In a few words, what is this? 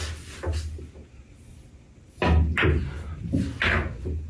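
pool balls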